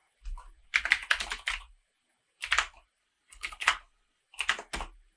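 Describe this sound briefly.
Typing on a computer keyboard.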